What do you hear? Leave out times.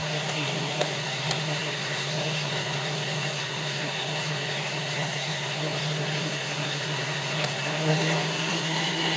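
Steady motor hum and whine from the FuG 16/17 radio set's rotary converter (Umformer) running.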